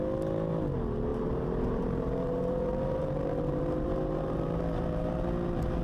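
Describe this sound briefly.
BMW M4's twin-turbo straight-six engine under load on track, heard from inside the cabin. The revs rise and fall through the corners.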